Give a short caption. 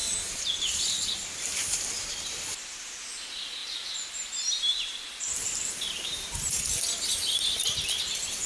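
Birds chirping and calling repeatedly over a steady background hiss.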